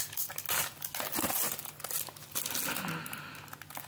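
Thin plastic wrapping crinkling as a small cardboard toy box is opened by hand, with the crackle coming in irregular bursts and a softer rustle later on.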